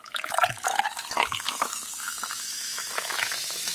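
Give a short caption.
Cola poured from a plastic bottle into a glass mug.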